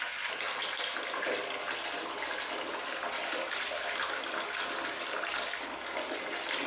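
A thin stream of water falling into a stainless steel basin already holding water: a steady splashing trickle.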